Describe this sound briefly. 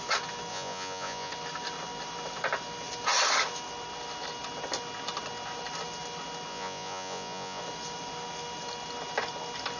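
Small metallic clicks, taps and scrapes as a hex wrench works the panel screws out of the ULN-2's metal case.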